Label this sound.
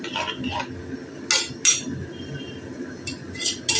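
spatula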